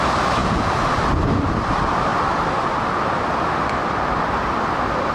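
Metro-North electric multiple-unit commuter train running away along the track: a steady rumble and hiss of wheels on rail and traction equipment, with a brief low swell about one and a half seconds in.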